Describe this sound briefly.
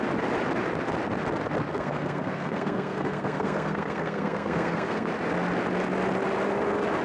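Heavy wind rush buffeting a motorcycle-mounted microphone at road speed. Underneath it, the BMW K1300GT's inline-four engine is heard faintly, its pitch climbing a few times as it accelerates through the gears.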